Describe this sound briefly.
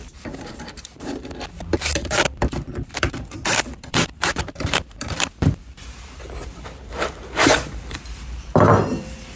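Hands handling Snapmaker Artisan parts and packaging: scattered clicks and knocks with stretches of rubbing and scraping.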